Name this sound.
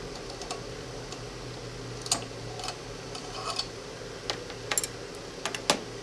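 gun parts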